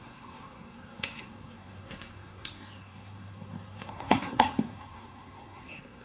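Scattered small clicks and knocks from hands handling an opened plastic electric iron on a wooden bench, loudest in a quick cluster of knocks a little after halfway.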